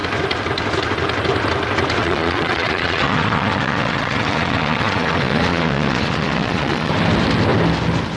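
Avro Anson's engines running: a rushing drone with a low steady hum beneath it that swells to its loudest about two and a half seconds in, then eases. It comes from an old wartime film soundtrack played through a loudspeaker.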